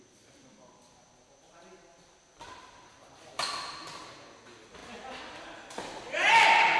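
Badminton rackets striking a shuttlecock during a doubles rally: a sharp hit about three and a half seconds in and a few more after it. Then a loud shout near six and a half seconds in, the loudest sound, as the rally ends.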